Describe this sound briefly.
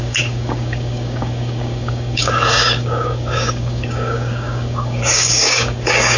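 A person eating spoonfuls of mackerel rice porridge: quiet chewing with many small scattered clicks, a few louder short mouth and spoon sounds, and a steady low hum underneath.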